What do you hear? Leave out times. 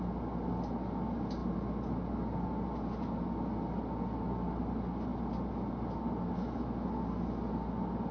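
Hankyu 1000 series electric train running along the line, heard from inside the car: a steady rumble of wheels on rail with a faint steady whine.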